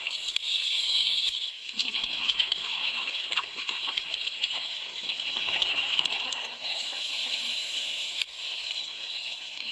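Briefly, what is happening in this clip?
Scuba regulator breathing underwater.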